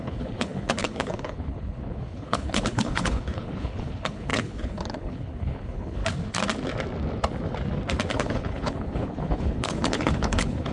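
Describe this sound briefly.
Fireworks display: a rapid, irregular run of bangs and crackles from shells and fountains bursting, over a constant low rumble.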